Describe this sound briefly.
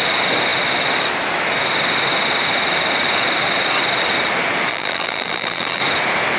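Heavy rain with rushing river water: a steady, even hiss. A thin high whine comes and goes in short runs over it throughout.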